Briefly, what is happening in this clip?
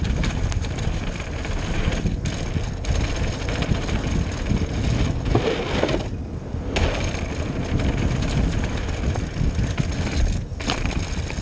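Raw helmet-camera audio of a chainless downhill mountain bike ridden fast down a dirt trail: tyres rumbling over the ground and the bike rattling over bumps, with wind on the microphone. The noise is loud and continuous, with a few brief drops.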